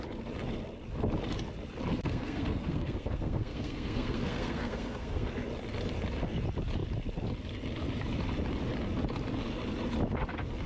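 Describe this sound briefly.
Wind rushing over a helmet or chest-mounted action camera's microphone and knobby tyres rolling over dirt and rock as a mountain bike descends a trail, with scattered knocks and rattles from the bike.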